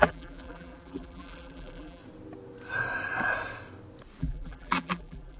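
Steel open-end wrench clicking against a lead-acid battery's terminal clamp and bolt as the clamp is tightened onto the post, with a sharp click just after the start and a run of clicks near the end. A short muffled noise comes about two and a half seconds in.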